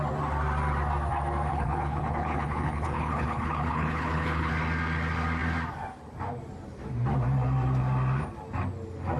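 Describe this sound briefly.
Truck air horn sounding three steady blasts.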